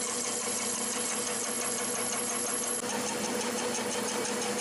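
Clausing metal lathe running with its spindle turning: a steady motor and gear hum with a faint, rapid, even ticking, during a groove-cutting operation on a V-pulley.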